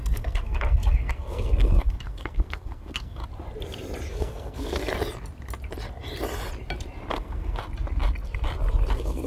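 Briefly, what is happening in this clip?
People slurping spicy ramen noodles and broth and chewing, with spoons and chopsticks clicking against bowls.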